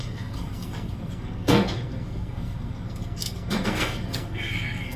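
Metal chopsticks and stainless-steel bowls clinking and knocking at a meal table, with one sharp knock, the loudest sound, a little under two seconds in and a brief ringing tone near the end. A steady low hum runs underneath.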